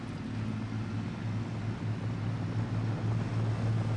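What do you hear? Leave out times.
A steady rushing noise like wind or surf.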